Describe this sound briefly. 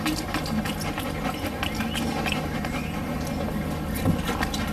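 Capuchin monkey chewing a bratwurst with its lips smacking.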